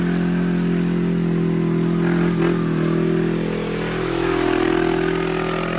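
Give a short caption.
Can-Am Maverick X3 side-by-side running steadily as it drives up the trail.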